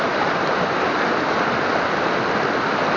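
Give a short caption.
Mountain river water flowing in a steady, unbroken rush with no pauses or single splashes.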